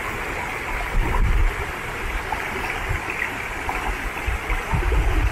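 Shallow freestone river water running over rocks and riffles: a steady, even rush. Low rumbles come through about a second in and again near the end.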